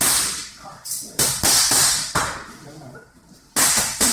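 Boxing gloves striking focus mitts in quick combinations: about eight sharp slaps in irregular bunches, each trailing off in a short echo.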